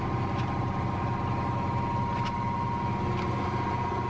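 A vehicle engine idling steadily, with a steady high-pitched tone over the hum and a few faint clicks.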